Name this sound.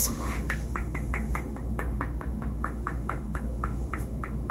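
finger tapping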